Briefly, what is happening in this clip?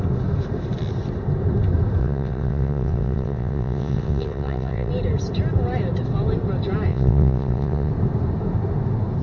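Car road and engine noise heard from inside the moving car.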